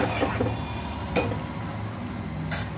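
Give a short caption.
A spoon stirring thick dal in a metal pot, scraping and clinking against the pot's sides and bottom.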